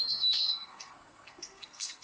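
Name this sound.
fantail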